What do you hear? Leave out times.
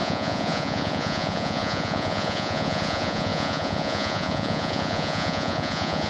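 Portable drum concrete mixer running steadily, its engine and turning drum churning wet concrete.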